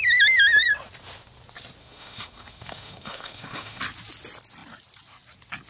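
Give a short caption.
Two dogs, a pit bull and a bulldog, play-fighting on grass: scuffling noises throughout.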